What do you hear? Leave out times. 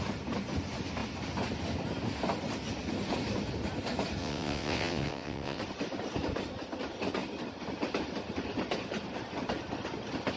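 Passenger train running steadily, its wheels clattering over the rail joints.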